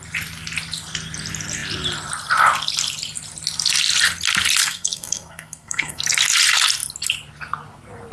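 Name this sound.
pouring water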